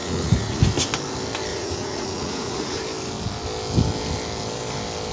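Andis two-speed electric dog clipper running with a steady, quiet hum as it trims the dog's coat. A single light click comes about half a second in.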